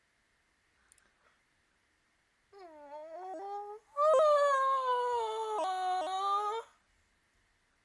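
A woman's muffled, high-pitched squeal behind her hands: a short one about two and a half seconds in, then a longer, louder one that slides down in pitch.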